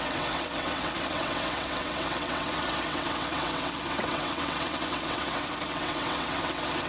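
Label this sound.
lathe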